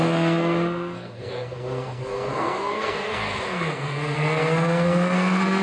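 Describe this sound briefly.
Historic rally cars running flat out past the spectators, one after another, their engines revving hard through the gears. The pitch climbs and falls back sharply at each gear change, again and again.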